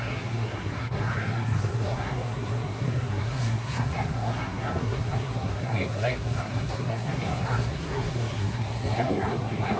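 Indistinct voices talking in the background over a steady low hum, the general din of a busy hawker centre.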